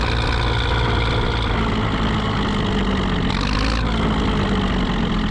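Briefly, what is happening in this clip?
Zetor 5211 tractor's diesel engine running continuously, its engine speed sagging and climbing back again several times.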